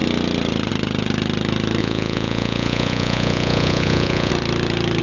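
Small engine of a kids' mini jeep running steadily under load as it hauls a boat trailer up out of the water.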